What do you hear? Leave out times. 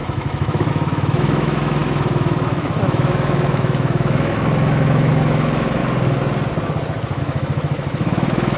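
A motorcycle engine running steadily, a low even hum with a fine rapid pulse.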